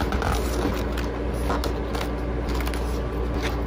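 Pages of a spiral-bound paper calendar being flipped over: faint paper rustles and light ticks, a few at a time.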